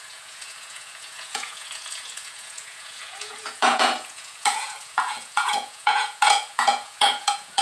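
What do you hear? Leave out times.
Onions frying in oil in a wok with a low, steady sizzle.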